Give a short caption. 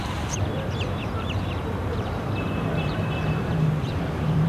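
Outdoor ambience.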